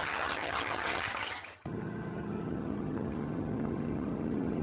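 Audience applauding, cut off abruptly about two seconds in, followed by a steady low drone of several held tones.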